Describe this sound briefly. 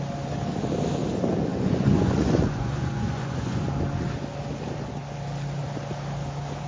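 Motorboat engine running steadily under way.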